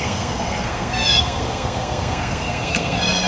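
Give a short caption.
Songbirds chirping with many short, quick notes throughout, over a steady low hum.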